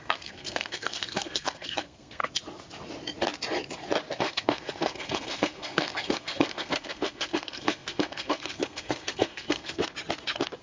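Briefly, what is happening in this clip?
Close-miked chewing of a mouthful of spicy peanut dish: a dense, continuous run of wet mouth clicks and smacks, with short pauses between bites.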